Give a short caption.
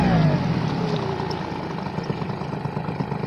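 Outboard motor on an inflatable boat running steadily.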